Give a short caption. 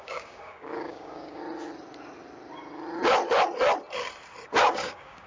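Pit bull barking.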